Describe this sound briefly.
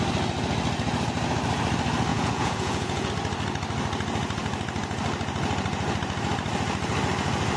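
Paddy thresher driven by a small engine, running steadily under load as rice stalks are fed into its threshing drum, the engine hum mixed with the dense rattle of grain being beaten from the stalks.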